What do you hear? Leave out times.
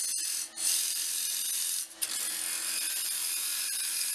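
Spindle gouge shear-scraping out the inside of a sycamore vessel spinning on a wood lathe: a steady hiss of the cut over the lathe's steady hum.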